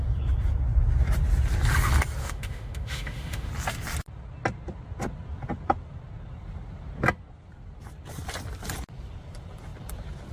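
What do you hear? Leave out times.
A thin metal tarp pole clicks and scrapes as its tip is fitted into a tarp corner and into a bracket on a rooftop tent's aluminium frame, with sharp separate clicks and some fabric rustle.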